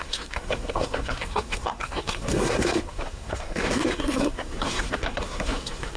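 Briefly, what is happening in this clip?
Close-miked eating: slurping spicy broth from a ceramic spoon and chewing soft, chewy pieces of meat, with many small wet clicks and a few louder slurps.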